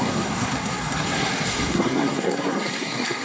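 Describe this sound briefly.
Scania truck tractor unit's diesel engine running as it drives past and away, the sound fading steadily.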